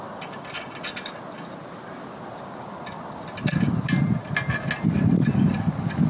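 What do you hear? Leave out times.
Steel wrench and nuts clinking on a galvanized fence bracket as nuts are tightened onto concrete anchor bolts.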